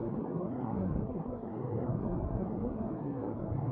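Whitewater rapid rushing and churning right around a kayak: a loud, steady wash of water, heaviest in the low end.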